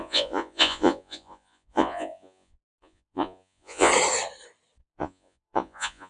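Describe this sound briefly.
Close-miked mouth sounds of people eating rice and curry by hand: many short wet clicks and smacks of chewing.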